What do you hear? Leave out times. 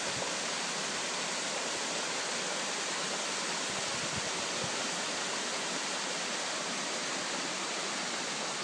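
Small waterfall cascading over rock ledges into a stream: a steady, even rush of falling water.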